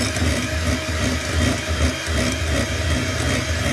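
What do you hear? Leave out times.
Bajaj electric hand mixer running steadily, its beaters creaming butter and icing sugar in a glass bowl.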